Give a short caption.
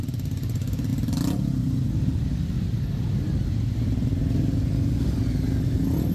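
A dense stream of motorcycles riding past, many engines running at once and revving up and down.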